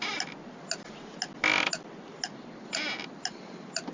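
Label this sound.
clock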